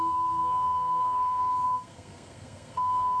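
Airbus A320 simulator's cockpit warning alarm: a steady high tone pulsing about four times a second, signalling the failure of both engines. It stops about one and a half seconds in and starts again about a second later.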